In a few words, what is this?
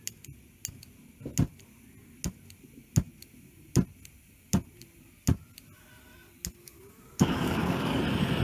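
gas burner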